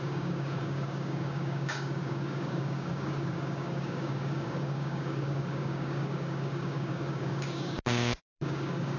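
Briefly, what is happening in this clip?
Steady electrical hum from a running TIG welding machine, unchanging in level.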